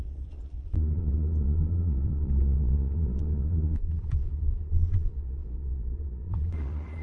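Low, steady rumble of a car driving, heard from inside the cabin; it starts abruptly about half a second in.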